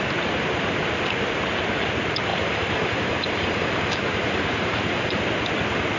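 Steady rush of river water flowing, with a few faint, sharp clicks scattered through.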